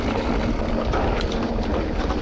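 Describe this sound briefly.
Hardtail mountain bike rolling down a dry dirt singletrack: tyres on loose dirt and a steady low rumble of wind on the microphone.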